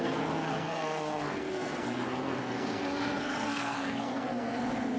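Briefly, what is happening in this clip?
Several Lightning Sprint race car engines running on track, their pitches rising and falling as the cars accelerate and back off around the oval.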